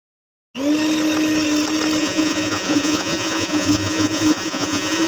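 A small electric kitchen mixer motor running at one steady speed, mixing chocolate cake batter. It starts suddenly about half a second in and keeps an even, unchanging hum.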